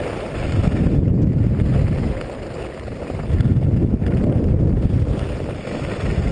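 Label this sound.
wind noise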